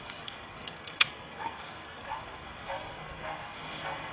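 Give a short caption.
Siberian Husky puppy tearing at a dry tree branch: two sharp twig snaps.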